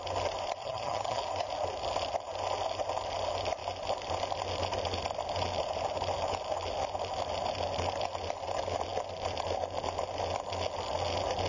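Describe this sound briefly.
Bicycle rolling fast downhill on a dirt road.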